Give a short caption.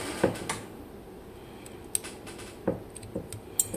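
Small metal clicks and scrapes of tweezers and a bent wire tool working at the brass parts of a Bowley door lock cylinder being taken apart.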